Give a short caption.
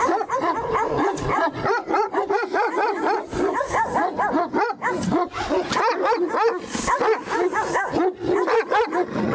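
Central Asian Shepherd Dog (Turkmen Alabai) barking rapidly and without a break, the territorial guarding bark of a livestock guardian dog warning off an intruder.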